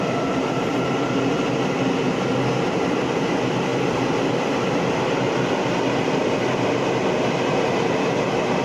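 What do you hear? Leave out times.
Taiwan Railways EMU800-series electric multiple unit pulling out of an underground station.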